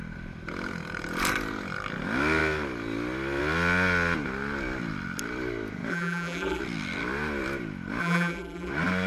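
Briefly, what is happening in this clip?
Dirt bike engine heard on board, revving up and down continuously as the rider works the throttle and gears along a sandy track.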